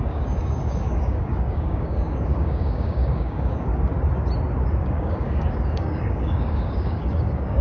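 Steady outdoor background noise with a low rumble, with a couple of faint clicks near the end.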